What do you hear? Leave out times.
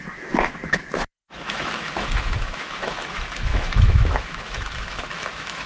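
Footsteps on dirt and gravel, with plastic tarp sheeting rustling and crinkling as it brushes past, over a faint steady high tone.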